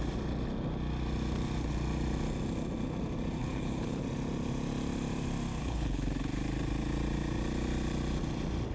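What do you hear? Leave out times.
Beta 500 RR dirt bike's single-cylinder four-stroke engine running under way, its pitch rising and falling several times as the throttle is opened and closed.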